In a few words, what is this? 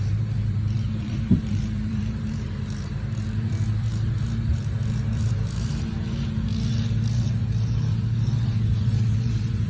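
engine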